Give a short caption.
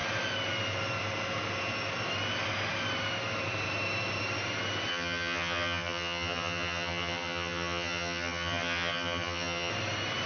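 Handheld power tool with a dust extractor running as it is worked along an oak rafter: a steady motor whine that rises and falls slightly as the tool is pushed under load, over the extractor's even hum.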